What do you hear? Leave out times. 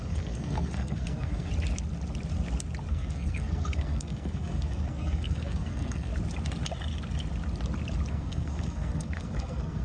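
Water splashing and trickling among floating brash ice, with many small scattered clicks and crackles over a steady low rumble.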